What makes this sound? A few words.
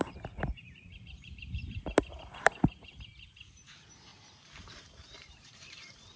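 knocks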